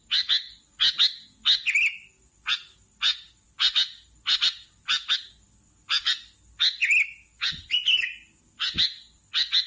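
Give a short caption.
Sooty-headed bulbul (kutilang) singing.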